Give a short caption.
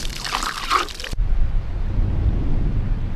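Running water.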